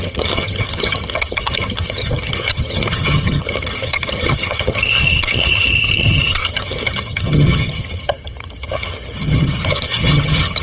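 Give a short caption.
Footsteps crunching and swishing through dry prairie grass and sagebrush, with many small clicks and crackles and low rumbles of wind on the microphone.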